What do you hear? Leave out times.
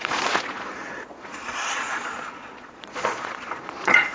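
Knife drawn along a wooden straightedge, slicing through black buffalo hide on a cutting mat in soft, scratchy strokes.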